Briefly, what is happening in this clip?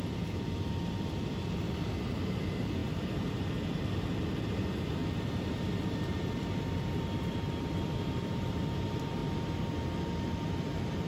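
Steady noise of a passenger jet's engines and airflow heard from inside the cabin, a low, even rumble with a faint engine whine.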